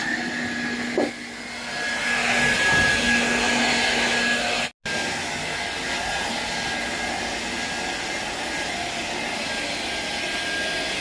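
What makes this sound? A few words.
vacuum cleaner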